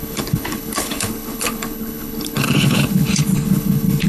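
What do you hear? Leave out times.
Battery-converted RCA 45 rpm record changer starting up: a string of sharp clicks and clacks from the changer mechanism as it cycles.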